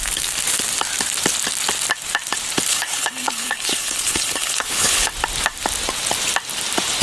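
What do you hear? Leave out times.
Whole shrimp sizzling on a flat stone heated over a wood fire: a steady hiss with many sharp pops and crackles scattered through it.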